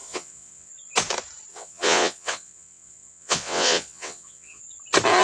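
Oil palm harvesting chisel (dodos) on a long pole jabbed into the fibrous frond bases around a fruit bunch: five short chopping strokes a second or two apart. A steady high insect whine runs underneath.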